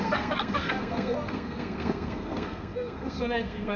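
Excited voices shouting and cheering, over a steady low rumble from a curved non-motorised treadmill being sprinted on.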